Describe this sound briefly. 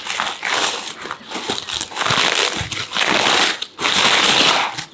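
A metal roasting pan scraping on the oven's brick floor as it is pulled out.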